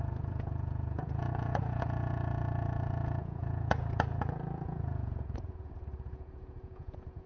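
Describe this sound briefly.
Royal Enfield Bullet 500 single-cylinder engine with a Punjab long-bottle exhaust.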